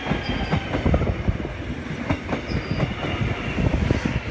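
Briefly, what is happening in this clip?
A train moving along the track close by.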